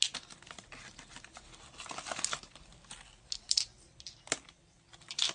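Small nail polish bottles clicking against each other as they are handled, with rustling and crinkling of clear plastic packaging.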